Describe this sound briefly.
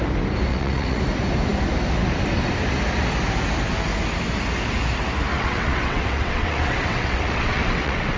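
City street traffic: steady road noise and engine rumble from passing vehicles.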